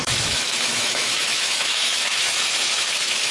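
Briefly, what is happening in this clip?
Skin-on chicken pieces sizzling in a pan in their own rendered fat, with no oil added.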